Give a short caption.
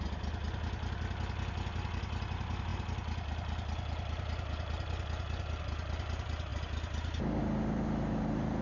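Gator-Tail GTR40XD mud motor running steadily, pushing the boat along under way.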